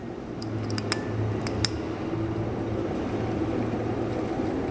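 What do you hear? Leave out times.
Ceiling-fan Bedini SG monopole pulse motor running steadily on about 5 volts DC, with a low hum.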